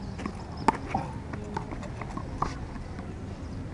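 Handball rally: a quick, irregular series of sharp smacks as the small rubber ball is struck by hand and rebounds off the concrete wall and court. The loudest smack comes about a second in.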